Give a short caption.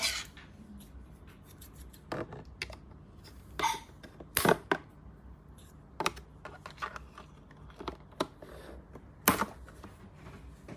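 Hands taking a toy dinosaur out of its cardboard and plastic packaging: scattered sharp clicks and scrapes, with longer stretches of rustling.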